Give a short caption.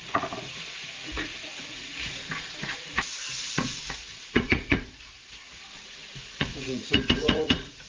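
Sliced paua, onion and garlic sizzling in a hot nonstick frying pan, with a wooden spoon scraping and knocking against the pan as it is stirred in irregular clusters.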